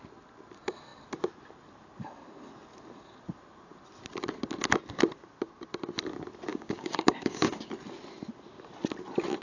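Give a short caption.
Boots crunching through shallow snow and dry leaves in uneven footsteps, with scattered crackles and scrapes.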